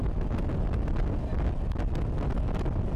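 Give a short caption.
Wind buffeting the microphone over the rumble of a moving MEMU electric train, with many short sharp clicks and rattles.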